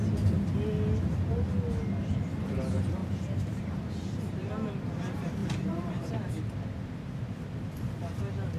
Tram, Bruxelles, Belgique - Tram 92 between Poelaert and Faider
Modern Tram.
Tech Note : Olympus LS5 internal microphones.